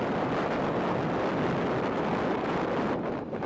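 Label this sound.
motorcycle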